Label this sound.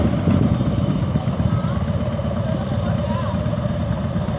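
motorcycle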